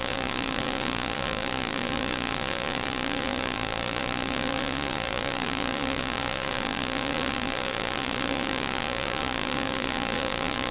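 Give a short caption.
Steady electrical hum and hiss from the inspection camera system's audio line.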